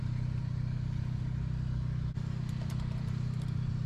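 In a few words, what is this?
diesel engine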